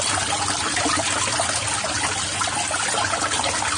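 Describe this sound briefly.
Water pouring steadily from a small decorative fountain and splashing and trickling into its pool.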